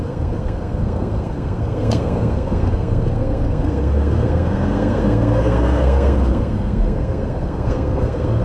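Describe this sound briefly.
Street traffic: a motor vehicle passing.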